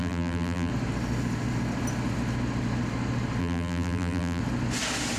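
Dive boat's engine idling steadily with a low hum, the sea washing around the hull. Near the end there is a short rush of splashing water as a scuba diver climbs the stern ladder, water pouring off his gear.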